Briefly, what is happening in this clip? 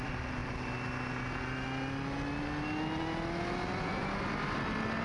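Yamaha FZ1 sport bike's inline-four with an aftermarket exhaust accelerating hard to overtake.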